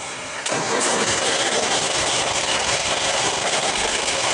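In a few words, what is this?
car engine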